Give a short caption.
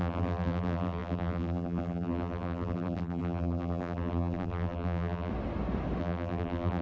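Steady outdoor ambience of distant road traffic blended with ocean surf: an even, unbroken rumble and wash with no distinct events.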